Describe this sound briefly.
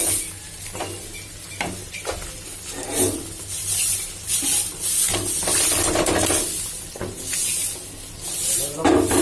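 Ladle stirring and scraping through thick simmering curry in an aluminium pot, a string of irregular scrapes, as sliced boiled eggs are tipped in from a bowl and folded into the gravy.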